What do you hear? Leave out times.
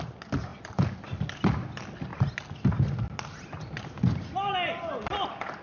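Table tennis rally.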